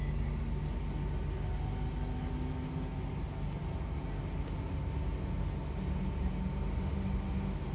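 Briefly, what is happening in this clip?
Cabin interior of a Class 323 electric multiple unit on the move: the steady rumble and hum of the running train, with a thin steady whine above it.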